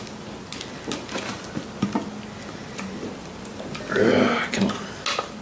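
Scattered light wooden clicks and knocks as wooden tuning pegs are worked in under a tabla's very tight camel-hide straps, with a brief vocal sound about four seconds in and a sharp click just before the end.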